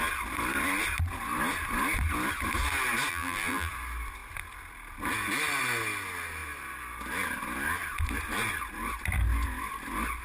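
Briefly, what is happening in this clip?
ATV engine idling steadily.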